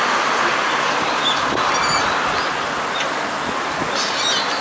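Open-air ambience: a steady wash of wind and distant background noise, with a few faint, short bird chirps now and then and a small click a little under two seconds in.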